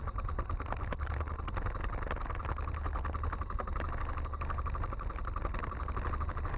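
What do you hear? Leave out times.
Outrigger fishing boat's engine running steadily under way, a constant drone with no change in speed.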